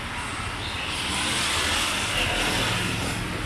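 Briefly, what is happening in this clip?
Street traffic running steadily, with a vehicle passing close.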